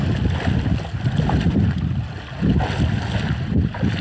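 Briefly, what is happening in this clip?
Wind buffeting the microphone in irregular gusts, with water sloshing and splashing around a man's legs as he wades out through shallow river water.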